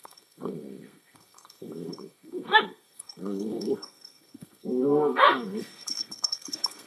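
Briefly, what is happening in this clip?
Nine-week-old Alaskan Malamute puppy "talking" in play: about five short grumbling, growl-like vocalizations in a row.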